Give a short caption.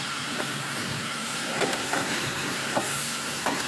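Plastic push switches on a car's overhead map-light console clicking as they are pressed, several sharp clicks over a steady hiss.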